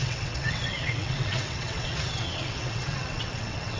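Outdoor ambience with a steady low rumble and a faint steady high whine. Three short descending whistled bird calls come about a second and a half apart, with a few faint ticks between them.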